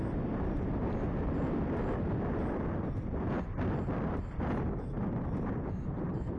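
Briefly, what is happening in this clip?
Wind buffeting an action camera's microphone on a moving mountain bike, with the tyres rumbling over a rocky dirt trail and frequent knocks and rattles from the bike over the stones.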